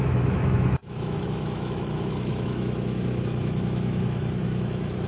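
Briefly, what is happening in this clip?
Goods truck's diesel engine running steadily under load as the truck climbs a hill.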